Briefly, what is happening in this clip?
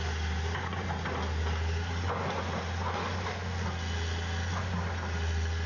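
Diesel engine of a 1995 Komatsu PC200-class excavator running steadily, a low even drone.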